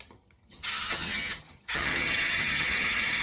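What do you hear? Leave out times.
Cordless DeWalt drill driving screws through a 50 mm AAC panel into the battens: a few short trigger blips.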